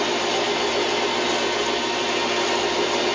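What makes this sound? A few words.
metal lathe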